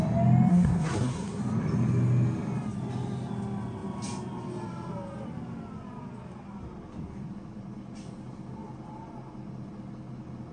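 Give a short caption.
Solaris Urbino 12 III city bus with a DAF 9.2-litre inline-six diesel and ZF Ecomat 6HP504 automatic gearbox, heard on board.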